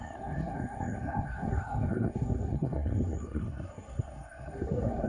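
Several fire engine sirens wail at once, their pitches overlapping and slowly sliding down and up. One siren winds up again about four and a half seconds in. Rough, gusty low noise runs underneath.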